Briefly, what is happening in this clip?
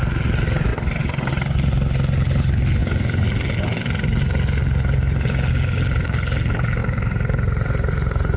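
Sikorsky S-76C+ twin-turbine helicopter descending on approach to land: the main rotor's loud, steady noise with the whine of its turbines.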